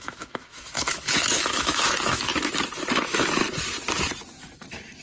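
White paper envelope being pulled open and handled, its paper crinkling and rustling, busiest in the middle and dying away near the end.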